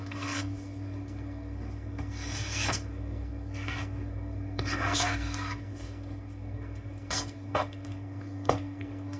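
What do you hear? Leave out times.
Spatula scraping and stirring thick, sticky cornstarch-and-coconut-milk pudding (maja blanca) around a nonstick pan in irregular strokes.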